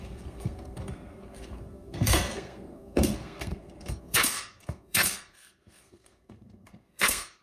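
Pneumatic nail gun firing nails through baseboard trim into the cabinet side: about six sharp shots at irregular intervals, the last after a pause of about two seconds. Faint handling of the trim comes before the first shot.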